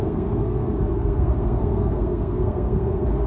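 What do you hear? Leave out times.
Steady road noise of a car driving, heard inside its cabin: an even rumble of tyres and engine with no change in pace.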